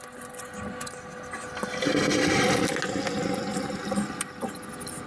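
Utility knife blade scoring through masking tape laid over floor tile: a faint scratching, then a louder scraping rasp about one and a half seconds in that lasts about a second and ends with a sharp click.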